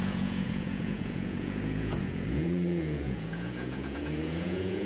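Engine and road noise of a moving vehicle, heard from inside while riding. About halfway through there is a sharp click, and the engine note rises and then falls as the vehicle speeds up and slows down.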